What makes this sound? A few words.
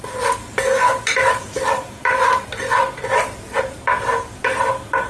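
spatula stirring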